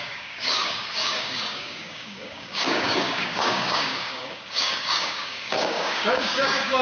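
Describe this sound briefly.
Radio-controlled monster truck driving hard on a concrete floor: its motor whining up and down in pitch, with repeated sharp knocks from the truck landing and bouncing, against people talking in a large echoing hall.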